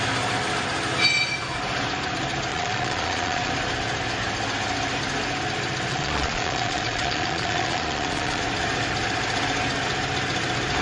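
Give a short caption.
Automatic lifting-sling webbing sewing machine running steadily: a continuous mechanical hum with a few steady tones riding on it. A short sharp sound.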